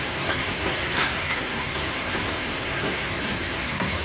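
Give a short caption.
Steel spoon stirring a thick yogurt gravy in a frying pan, with a few short clicks and scrapes of the spoon against the pan over a faint steady sizzle.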